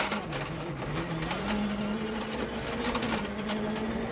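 Ford Fiesta RS WRC rally car's 1.6-litre turbocharged four-cylinder engine running at speed. Its note rises a little about one and a half seconds in and then holds steady, over a rattle of sharp clicks.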